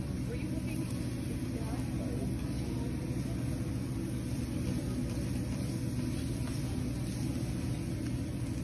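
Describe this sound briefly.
Busy teppanyaki-grill ambience: a steady low fan drone and the chatter of diners, with food sizzling on the hot steel griddle.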